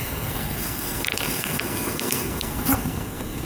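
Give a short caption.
A few light clicks.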